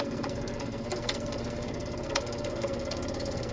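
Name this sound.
steam engine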